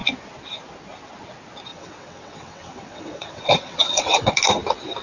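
Trading cards being handled and a foil card pack wrapper picked up: short papery clicks and crinkles at the start and again over the last couple of seconds, quiet in between.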